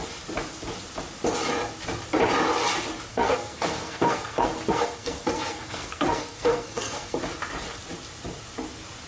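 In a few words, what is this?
stirring pan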